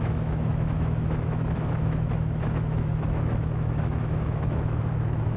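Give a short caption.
Yamaha FZ-09's inline three-cylinder engine running at a steady cruise, with wind noise over it.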